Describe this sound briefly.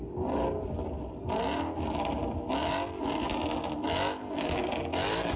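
Ford Mustang exhaust idling.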